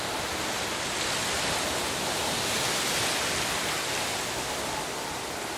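Sea waves breaking as a steady rush of surf, swelling a little about halfway through.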